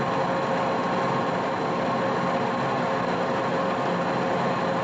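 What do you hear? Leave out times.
Monarch engine lathe running under load while the cutting tool takes a heavy turning cut on a steel hay rake spindle: a steady machining hum and hiss with a steady whine.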